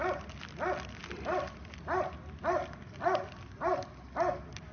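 A dog barking over and over at a steady pace, close to two barks a second.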